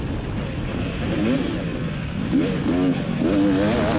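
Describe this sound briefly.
450-class motocross bike engine heard from the onboard camera, revving hard and rising and falling in pitch as the throttle opens and closes.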